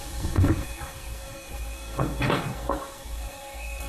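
A few scattered clicks of computer keys and a mouse during code editing, strongest right at the start and about two and a half seconds in, over a steady low hum.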